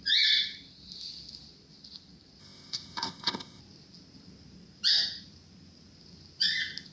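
Cockatiel giving three short, loud calls: one about half a second in, one past the middle and one near the end. A brief patter of clicks falls between the first two calls.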